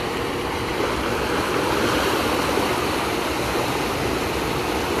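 Turbulent river water rushing and churning in the tailwater below a hydroelectric dam, stirred into swirling boils by water released through the turbines; a steady rush with no let-up.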